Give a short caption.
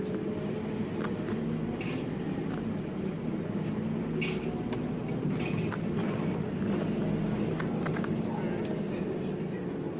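Bus engine and cabin noise from inside a moving bus.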